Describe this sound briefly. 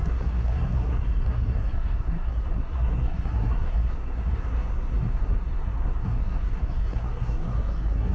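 Troller 4x4 driving along: a steady low engine drone mixed with road noise, heard from inside the vehicle.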